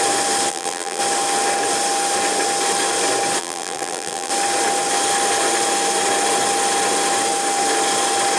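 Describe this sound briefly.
Metal lathe running, its cutting tool turning a spinning mild steel bar, with a steady whine through an even, unbroken machining noise.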